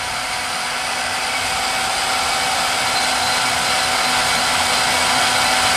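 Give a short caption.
Portable band saw running steadily with a motor whine while cutting small pieces of clear plastic.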